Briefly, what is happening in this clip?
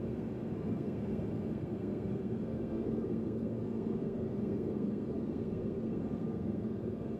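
Cabin noise of a small passenger plane: the engines drone steadily, with a low hum and a fainter higher whine running through it.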